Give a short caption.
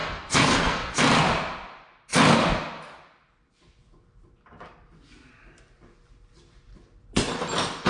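Pneumatic impact wrench bumped in a quick series of about seven short bursts.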